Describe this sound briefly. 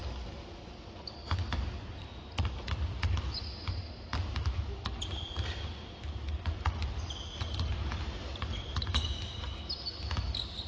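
Several Molten basketballs bouncing on a hardwood court, irregular thuds and knocks echoing in a large arena, with scattered short high sneaker squeaks.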